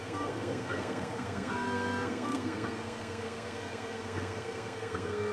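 TwoTrees Sapphire Plus CoreXY 3D printer printing. Its stepper motors whine in sustained notes that keep changing pitch and switching on and off as the print head moves, over a steady mechanical hum.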